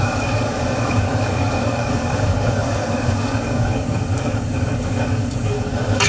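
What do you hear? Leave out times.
Handheld gas torch hissing steadily as it lights diesel fuel in the burner pot of a waste-oil heater.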